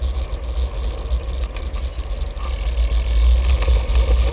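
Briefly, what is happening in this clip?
Wind and rolling noise on the camera while riding a bicycle along a paved path. It starts as a loud low rumble.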